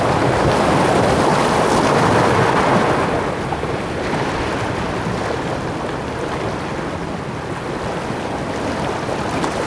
椰油村, Koto island - sound of the waves
At the beach, sound of the waves
Zoom H6 +Rode Nt4